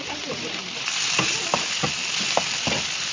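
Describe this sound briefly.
Diced chicken sizzling as it fries in a nonstick pan, with a spatula stirring and clicking against the pan.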